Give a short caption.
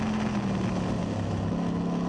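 Late model race car's V8 engine heard from inside the cockpit, running hard.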